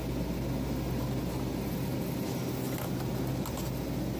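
Steady low hum of a supermarket refrigerated display case. A couple of light clicks of plastic packaging being handled come about three seconds in.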